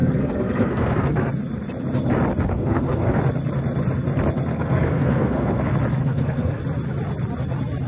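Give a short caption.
Small engine running steadily while riding in an open vehicle, with wind buffeting the microphone.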